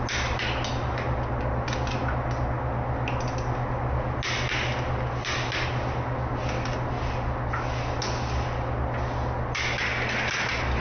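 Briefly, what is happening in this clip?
Long-handled ratchet wrench clicking as it tightens a nut on a high-voltage cable termination head: sharp metal clicks, singly and in pairs.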